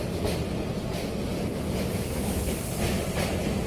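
Train running, heard from inside a carriage through an open window while it crosses a bridge over the river: a steady loud rumble with repeated clicks of the wheels over rail joints.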